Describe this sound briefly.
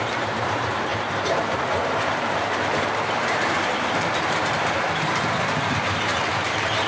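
Model trains running on the layout's track: a steady rattle and rumble of wheels and motors on the rails.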